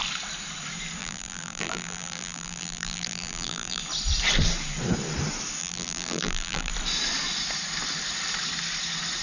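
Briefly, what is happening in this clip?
Insects chirring in one steady, high, even tone over faint water noise.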